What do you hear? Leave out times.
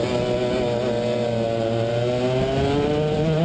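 Racing kart engine heard from on board.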